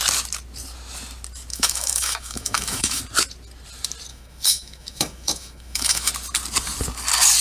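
A cardboard shipping case being opened by hand: tape tearing and cardboard scraping in irregular bursts, with one sharp snap about four and a half seconds in.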